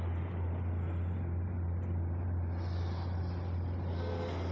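Diesel truck engine idling, a steady low drone that does not change.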